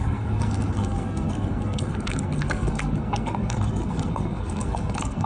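A small poodle eating from a stainless steel bowl: quick clicking and crunching as it chews chopped vegetables and chicken and its mouth knocks the bowl, growing busier from about one and a half seconds in.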